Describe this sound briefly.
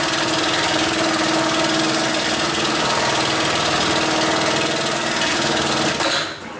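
HighTex MLK600 programmable bar-tacking sewing machine running its automatic sewing cycle, stitching a box W pattern through heavy strap webbing with a steady, rapid mechanical clatter.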